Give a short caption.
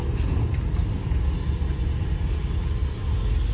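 Diesel engines of heavy construction machinery running with a steady low rumble.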